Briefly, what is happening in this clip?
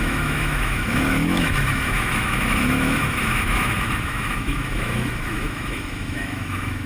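ATV engine running while riding along a dirt trail, with a steady drone and its pitch rising and falling a few times with the throttle.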